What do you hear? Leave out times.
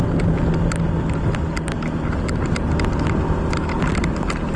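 Motorcycle engine running on the road with wind and road noise, its note shifting up and down in steps as speed changes.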